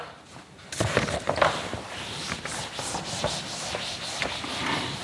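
Chalkboard duster rubbing across a chalkboard, wiping it clean in repeated scrubbing strokes that start about half a second in.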